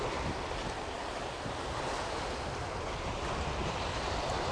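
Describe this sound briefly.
Surf washing and breaking over the rocks of a sea jetty, with wind buffeting the microphone in a steady low rumble.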